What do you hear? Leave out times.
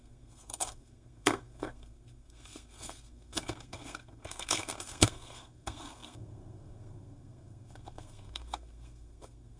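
Small spiral-bound notebooks being handled on a wooden tabletop: sharp taps and clicks as they are picked up and set down.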